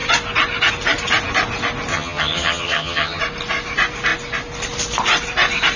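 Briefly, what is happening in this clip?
Miniature bull terrier panting hard and snapping at a spray of water from a garden hose nozzle, in a rapid, irregular run of short clicks and splashes, with a faint steady hum underneath.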